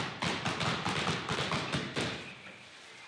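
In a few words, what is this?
paintball gun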